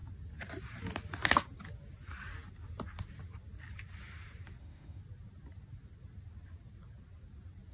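Oracle cards being handled: a cluster of sharp taps and slides of cardstock about a second in, then softer rustling as cards are laid on the decks and the next pair is drawn over the following few seconds.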